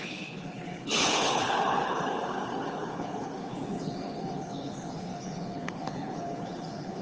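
A deep breath through the nose about half a second in: a sudden rush of air that fades away over two to three seconds, followed by a faint quiet background.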